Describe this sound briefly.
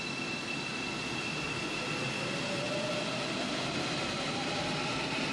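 Busan Metro Line 3 train pulling out beside the platform screen doors: its electric motors whine, rising in pitch as it speeds up, over steady rolling noise. The noise fades as the train moves away.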